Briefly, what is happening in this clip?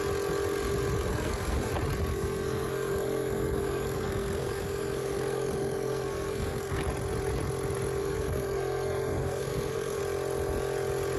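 Honda 2 hp air-cooled four-stroke outboard motor running steadily under way at a constant throttle, pushing a heavily loaded boat.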